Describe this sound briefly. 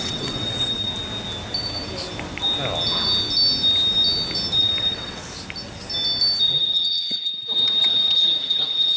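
High, tinkling chime tones: many short ringing notes overlapping and repeating over a faint low murmur.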